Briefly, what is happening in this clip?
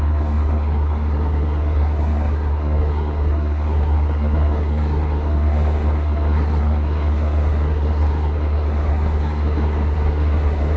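Diesel train engine idling: a steady, unchanging low drone with an even hiss of noise above it.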